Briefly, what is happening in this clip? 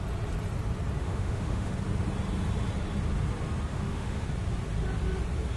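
Bajaj auto rickshaw engine running at idle close by, a steady low rumble.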